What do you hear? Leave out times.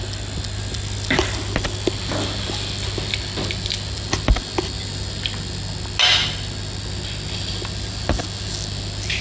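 Metal serving spoon clinking and scraping against a frying pan and a ceramic bowl as stir-fried noodles are spooned out: a dozen or so sharp, irregular clinks and taps with quiet gaps between them.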